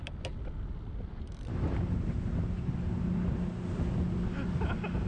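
Wind buffeting the microphone over choppy lake water with a couple of sharp clicks, then, about one and a half seconds in, a fishing boat running fast under its outboard motor: a steady engine tone under wind and spray noise.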